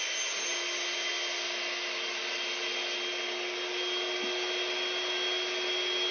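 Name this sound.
air pump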